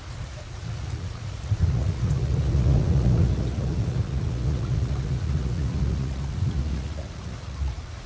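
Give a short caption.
Thunder rumbling.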